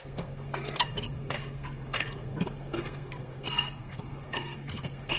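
Tongs clicking against hard-boiled eggs and the pressure cooker's steel rack as the eggs are lifted out and dropped into a glass bowl of ice water: light, irregular clicks and taps, one or two a second, over a low steady hum.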